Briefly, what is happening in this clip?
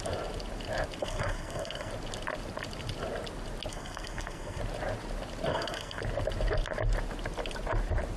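Muffled underwater sound heard through a gun-mounted camera housing as a spearfisher glides through the shallows: water rushing past the housing with scattered small clicks and crackles.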